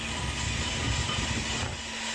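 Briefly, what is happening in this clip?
Scale-model Caterpillar 5110B excavator running on its electric motors: an even mechanical whir over a steady hum.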